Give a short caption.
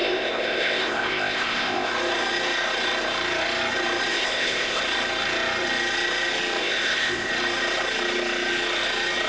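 Steel rectangular tube ground on a large electric disc sander: a steady abrasive rasp of steel on the spinning disc over the motor's hum.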